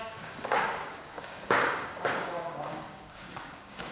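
A short shouted call at the start, then three or four sharp hits as two kickboxers exchange punches and kicks, the loudest about one and a half seconds in, with another brief shout near the end.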